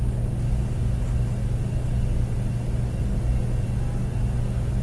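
Steady low hum of room noise, even throughout, with a faint high whine above it.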